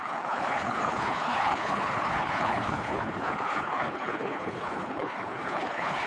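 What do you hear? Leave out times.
Dual-carriageway traffic passing below: lorries and cars, a steady tyre and engine noise that swells and eases as each heavy vehicle goes by, with some wind on the microphone.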